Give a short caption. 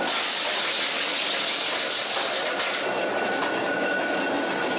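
Belt-driven wood chipper with an electric motor running while it chips wood.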